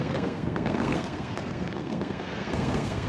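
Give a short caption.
Fireworks display: a dense, continuous barrage of aerial shells bursting, with booms and crackling.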